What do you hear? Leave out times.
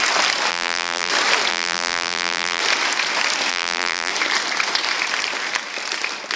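Crowd applauding.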